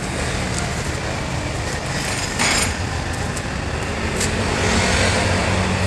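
Steady low mechanical hum and rumble, with a few light knocks.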